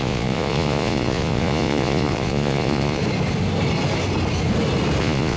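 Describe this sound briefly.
Container wagons of a long freight train rolling past at speed: a steady, loud rush of steel wheels on rail.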